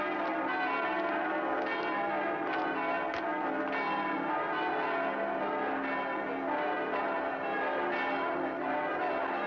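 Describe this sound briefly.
Church bells ringing, stroke after stroke, their tones overlapping and hanging on into a continuous peal.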